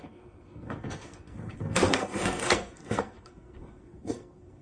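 Household handling sounds of decorations being packed away: a few sharp clicks and knocks, with a burst of clattering and rustling lasting about a second near the middle.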